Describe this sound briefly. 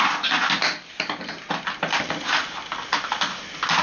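Dog working a plastic treat puzzle with its nose, clacking and clattering the plastic cones in their slots and knocking them onto the hard floor, in irregular bursts of sharp clicks throughout.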